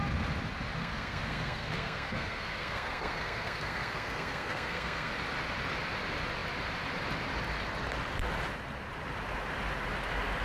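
Hailstorm: hail and rain falling steadily on the street and rooftops, a dense continuous hiss with scattered faint clicks. A single sharp knock comes about eight seconds in.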